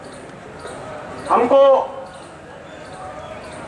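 A man's voice over a public-address loudspeaker: one short, loud utterance about one and a half seconds in, with a steady background hiss of the open-air gathering before and after it.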